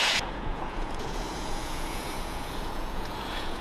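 Steady low rumbling background noise with a faint low hum, after a brief hiss at the very start.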